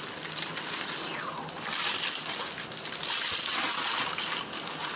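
Clear plastic wrapping around new boots crinkling as it is handled, in irregular bursts, loudest about two seconds in and again a little after three seconds.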